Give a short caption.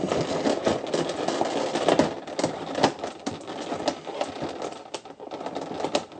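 Sticky tape being peeled off clear plastic blister packaging, with the plastic being handled: a steady run of rapid crackling and clicking.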